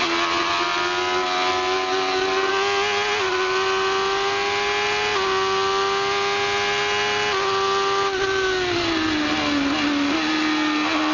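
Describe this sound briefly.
Formula 1000 race car's 1000cc motorcycle engine at high revs, heard from the onboard camera.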